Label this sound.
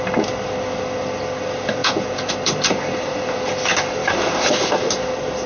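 cable connector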